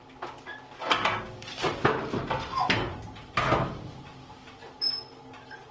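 A split log being loaded into a Pioneer Princess wood cookstove: a series of wooden knocks and metal clunks from the log and the stove's firebox door, then two short metallic clinks near the end.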